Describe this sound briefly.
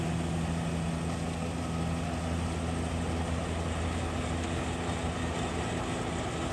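Steady low mechanical hum at a constant pitch, with a rough noisy layer on top, swelling and easing slightly in loudness.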